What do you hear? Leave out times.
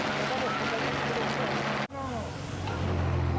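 Helicopter rotor and engine drone overhead, blending into the engines of race-convoy cars and motorcycles passing on the road.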